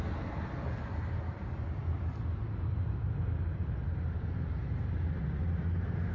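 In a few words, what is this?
road traffic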